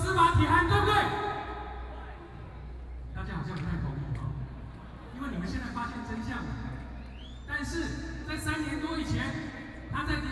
Jinan Rd., Taipei City - Protest Speech
Shouting slogans, Binaural recordings, Sony PCM D50 + Soundman OKM II